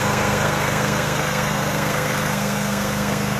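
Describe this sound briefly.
Craftsman M260 lawn mower's 163cc Briggs & Stratton engine running steadily as the mower is pushed over the grass, mowing.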